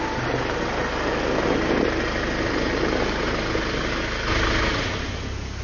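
Hyundai Starex van's engine running as the van rolls slowly over snowy ground. It comes to a stop about four and a half seconds in and is left idling with a low hum.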